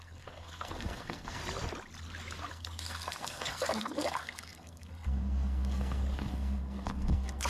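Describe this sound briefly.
River water sloshing and splashing around a wading angler in steady rain, with many irregular clicks and knocks from handling the fly rod and gear close to the microphone.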